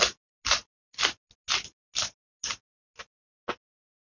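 Crisp raw vegetable being chewed with the mouth open, a sharp crunch about twice a second that gets fainter near the end.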